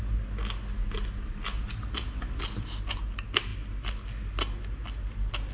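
A person chewing a mouthful of jellyfish close to the microphone, with crisp, irregular crunches a few times a second.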